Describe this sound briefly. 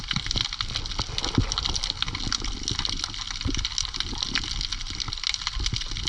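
Rock-pool water sloshing and gurgling close to the microphone as a person swims in it, with many small clicks and knocks throughout.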